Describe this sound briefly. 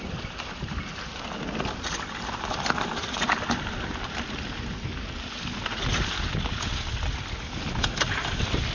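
Wind buffeting the microphone of a camera riding along on an e-mountain bike, over tyre rumble on the trail and scattered clicks and rattles from the bike.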